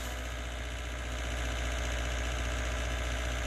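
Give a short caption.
An engine idling steadily with a constant low hum.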